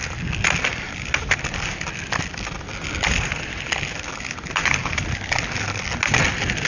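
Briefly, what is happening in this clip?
Roller-ski pole tips striking the asphalt path in a steady skiing rhythm.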